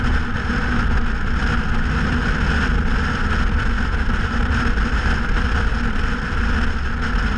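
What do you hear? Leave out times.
Straight-piped 5.0 L V8 of a 2014 Ford Mustang GT cruising at highway speed: a steady low exhaust drone mixed with wind and road noise.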